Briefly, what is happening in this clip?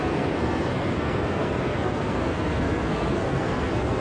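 River water pouring over a low stepped weir: a steady, even rushing.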